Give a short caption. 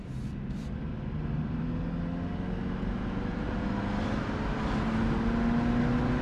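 The four-cylinder engine of a 2009 Honda CR-V pulls under hard acceleration.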